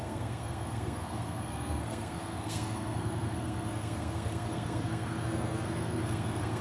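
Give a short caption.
Cabin sound of a 2023 New Flyer Xcelsior XD40 city bus under way: its Cummins L9 diesel engine drones low and steady, with a few sharp clicks and rattles.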